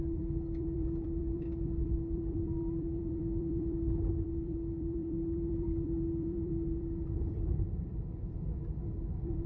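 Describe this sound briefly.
Airbus A321's jet engines at idle heard inside the cabin during taxi: a steady hum with one constant tone over a low rumble.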